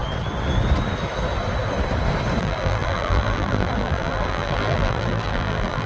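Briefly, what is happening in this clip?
Business jet's turbofan engines running over a low rumble.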